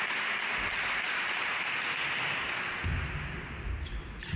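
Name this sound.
ping-pong ball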